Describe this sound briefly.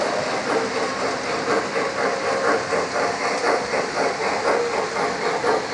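Electric O-gauge model train running on its track.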